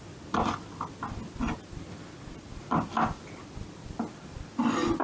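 Chef's knife chopping green beans on a wooden chopping board: irregular sharp knocks of the blade on the board. Near the end comes a brief scrape as trimmings are swept off the board into a plastic tub.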